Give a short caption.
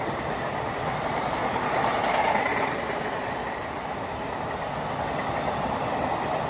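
Two express trains made up of ICF coaches passing each other at speed on adjacent tracks: a steady rumble of wheels running on the rails.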